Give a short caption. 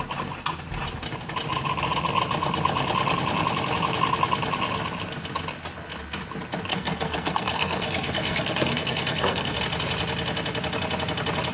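Wilesco D16el model steam engine running at speed, with a fast, even mechanical rhythm.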